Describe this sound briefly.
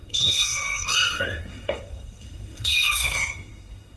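Maine Coon kittens mewing.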